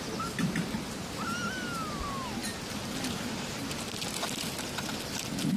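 Kitten meowing: a short squeak about a second in, then one drawn-out meow that rises and falls, and another meow starting right at the end, over light rustling and clicks.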